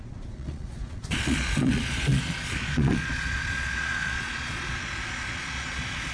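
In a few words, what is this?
hair clippers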